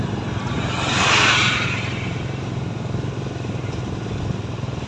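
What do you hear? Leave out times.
A vehicle's engine running steadily with a low hum as it drives along a road. Several louder rushes of noise pass over it.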